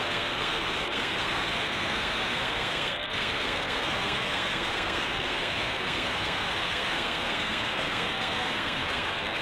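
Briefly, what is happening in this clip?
Loud, steady static-like hiss with no distinct tones or rhythm.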